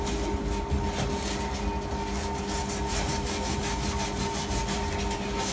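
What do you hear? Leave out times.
Cutter knife blade cutting through a white foam cork sheet: a quick, continuous run of scratchy cutting strokes.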